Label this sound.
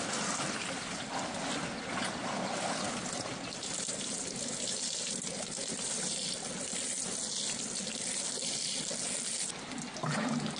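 watering can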